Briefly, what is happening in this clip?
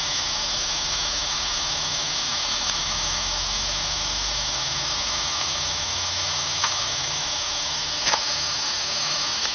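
Steady high-pitched hiss.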